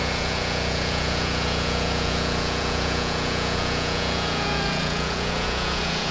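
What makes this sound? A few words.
lawn mower engine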